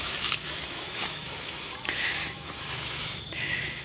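Rustling and brushing in leafy undergrowth, in several short patches, over a faint steady high-pitched insect drone.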